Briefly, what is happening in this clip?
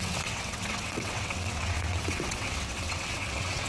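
Food sizzling in hot oil in a wok: sliced boiled eggs and chilies frying with just-added oyster sauce, a steady sizzle with scattered pops and crackles.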